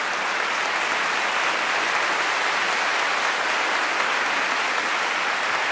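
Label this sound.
audience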